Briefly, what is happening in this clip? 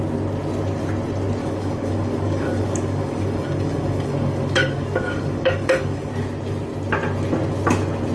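Clinks, knocks and scrapes of a plate and a cooking utensil against a stainless steel pot as chestnuts are tipped onto the chicken and the pot is stirred. They come in two spells.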